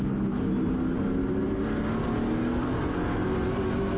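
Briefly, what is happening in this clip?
Race truck's engine heard from inside the cockpit under racing load on a short oval. The engine note climbs as it accelerates down each straight and drops as the driver lifts for the turns, repeating over and over.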